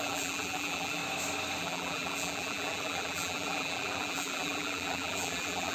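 A steady machine hum with faint light ticks about once a second.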